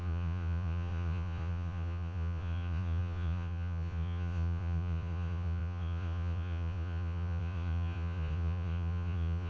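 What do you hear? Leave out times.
Cessna 172's piston engine and propeller droning steadily, heard from inside the cabin.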